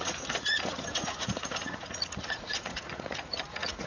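Donkey-drawn walking plow working through the soil: irregular metal clinks and rattles from the plow and its harness.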